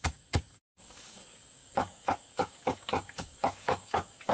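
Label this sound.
chopping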